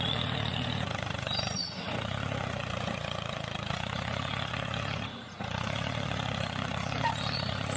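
Tractor engine running steadily at low revs, with a low even throb, cut short twice by brief drops: about one and a half seconds in and again about five seconds in.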